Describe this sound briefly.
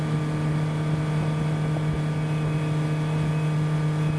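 Motorboat engine running steadily under way, a constant low drone that does not change in pitch or level.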